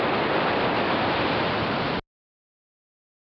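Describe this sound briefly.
Ocean surf washing onto a sandy beach.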